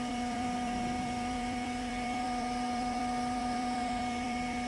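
Steady mechanical hum with a constant whine from a cargo ship's powered hatch-cover machinery as the cargo hatch opens; the whine cuts off near the end.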